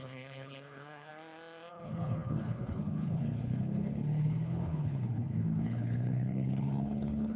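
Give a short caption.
Rally car engines revving as the cars pull away on a wet road, the pitch climbing and dropping with the revs and gear changes.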